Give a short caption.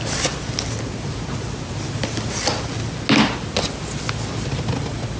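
Near-quiet room with a faint low hum and a few light clicks and taps from painting tools being handled on the table.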